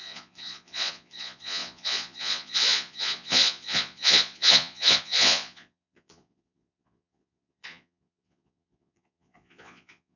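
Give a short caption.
Ridgid cordless driver sinking screws into the wooden panels of a foosball table, in three bursts of fast, even pulsing with a motor whine.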